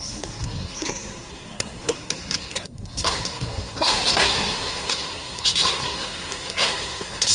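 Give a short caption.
Metal spoon stirring a thick stew in an aluminium pressure cooker, scraping and clinking against the pot's sides.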